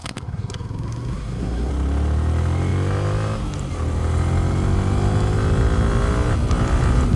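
Yamaha sport motorcycle's engine pulling away from low revs, its note climbing. The revs drop at a gear change about three and a half seconds in, climb again, and shift once more near the end.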